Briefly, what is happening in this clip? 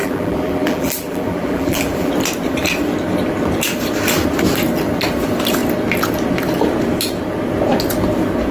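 Eating at a table: wooden chopsticks clicking against a bowl and plastic food trays, with chewing and mouth noises, as short scattered clicks over a steady low room hum.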